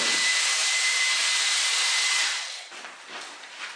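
Cordless stick vacuum cleaner running: a loud rush of air with a steady high whine from the motor, switched off about two and a half seconds in and winding down.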